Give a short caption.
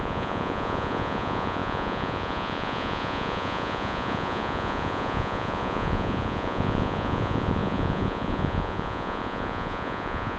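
Surf washing on a sandy beach, with wind buffeting the microphone.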